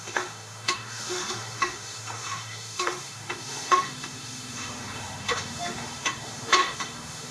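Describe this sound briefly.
A metal spatula scraping and clinking irregularly against a metal pan while stirring an onion-tomato masala frying in oil, with a light sizzle underneath.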